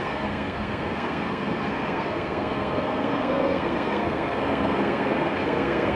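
Airbus A220-300 jetliner on final approach, gear down, its twin Pratt & Whitney PW1500G geared turbofans giving a steady rushing noise with a thin whine that slowly grows louder as it nears.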